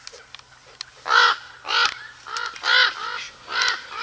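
A bird calling in a run of short repeated calls, about two a second, starting about one and a half seconds in.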